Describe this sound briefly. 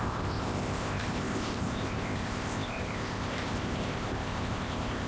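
Flowing stream water, a steady rush.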